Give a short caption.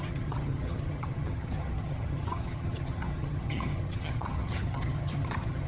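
Steady low outdoor city rumble, with scattered short, sharp ticks and scuffs from players moving on a concrete handball court.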